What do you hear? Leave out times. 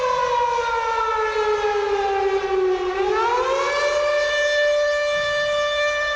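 Siren wail holding one steady pitch.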